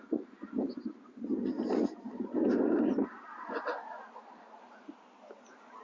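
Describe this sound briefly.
Footsteps of a horse and its handler walking on a sand-school arena surface: irregular crunching footfalls.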